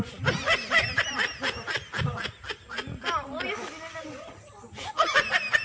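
Several young women giggling and laughing together, in a long run over the first two seconds or so and again near the end, with a few words mixed in.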